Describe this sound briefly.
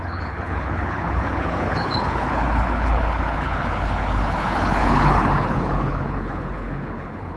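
Road traffic passing close by: engine and tyre noise from cars and a van, swelling as each vehicle nears and fading as it goes.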